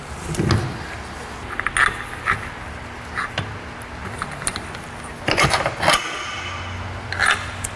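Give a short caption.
Metal hand tools and parts clinking and clanking as they are handled and set down: about eight separate knocks.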